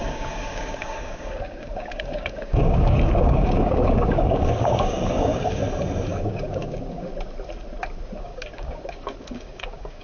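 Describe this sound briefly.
Scuba diver breathing through a regulator underwater.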